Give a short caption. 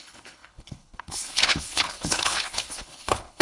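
Desk stapler stapling paper again and again: sharp snaps as the stapler closes, with paper rustling and crinkling between them.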